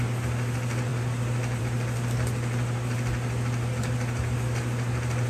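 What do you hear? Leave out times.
Steady low room hum with faint scattered light ticks.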